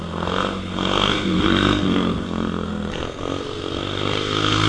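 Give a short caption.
Motorcycle on-board sound: first a heavy wind rush over the microphone with a sport bike's engine note rising and falling underneath.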